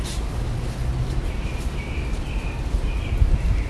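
Birds chirping faintly in the background, coming in about halfway through, over a steady low rumble.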